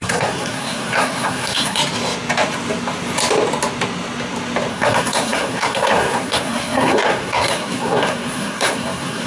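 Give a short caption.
Irregular metallic clicking and scraping as a flat-blade screwdriver bit turns the slotted stem of a shower mixer's cold-water inlet valve, opening it to let the water back through.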